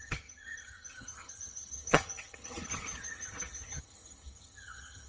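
Tropical rainforest ambience: birds chirping and a rapid, even, high-pitched pulsing call that stops abruptly about four seconds in. A sharp click sounds about two seconds in.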